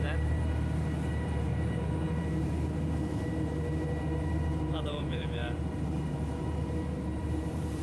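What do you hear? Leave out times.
Twin Yuchai marine diesel engines of a small steel boat running steadily under way, with wind buffeting the microphone.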